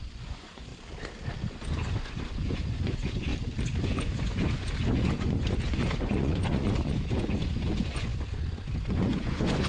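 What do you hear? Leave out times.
Bicycle being ridden over a rough trail: wind buffets the microphone in a steady low rumble, with a stream of small clicks and rattles from the bike and tyres on the ground.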